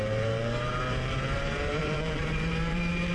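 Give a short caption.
Club100 115cc TKM two-stroke kart engine heard onboard at full race load.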